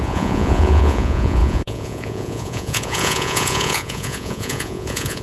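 Railway ticket vending machine issuing a ticket: a sharp click, a whirring run of about a second with a steady tone in it, a second sharp click, then lighter clicks. Before it, a low rumble that cuts off suddenly about two seconds in.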